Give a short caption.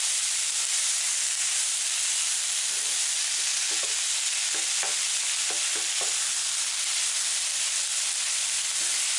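Steady sizzle of onions, green chillies and flaked shark fish frying in a pan, with frequent scrapes and taps of the spatula as the mixture is stirred.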